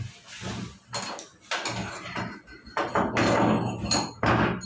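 Irregular metallic clunks and scraping rattles as a transit bolt is worked loose and drawn out of the back panel of an LG front-loading washing machine. The two loudest knocks come near the end.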